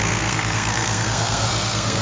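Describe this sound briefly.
Tractor diesel engine running steadily under a broad rushing noise, with tractors working rotavators through the soil.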